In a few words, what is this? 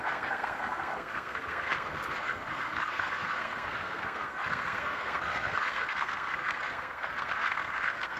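wind noise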